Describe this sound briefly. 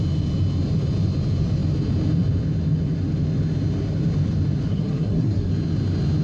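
Yak-42D's tail-mounted Lotarev D-36 turbofan heard from the cabin beside it: a steady low hum with a faint high whine.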